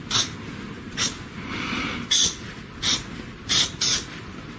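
Felt-tip marker drawing on spiral-notebook graph paper: about seven short scratching strokes, spaced half a second to a second apart, as diode symbols are drawn.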